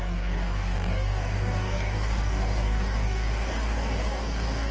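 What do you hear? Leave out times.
Backhoe loader's diesel engine running hard under load as the front bucket pushes into and lifts soil.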